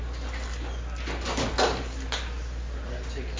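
Trading cards and plastic card holders being handled: sliding scrapes and light knocks, the loudest about a second in, over a steady low hum.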